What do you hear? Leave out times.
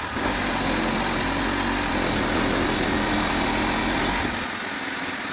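Lifan gas engine on a portable bandsaw mill idling steadily with an even beat.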